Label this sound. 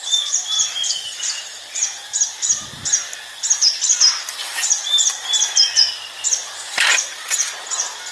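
birds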